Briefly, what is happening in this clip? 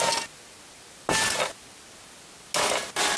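Chalk drawing on a chalkboard: a run of quick scraping strokes and taps with short pauses between them.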